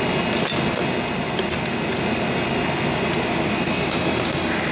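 A few light clicks and taps from handling small hand tools, the clearest about a second in, over a steady background hum.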